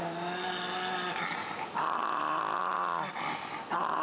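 Shih Tzu dog held on a lap giving three long, drawn-out growls in a row, a threatening, possessive warning aimed at another dog.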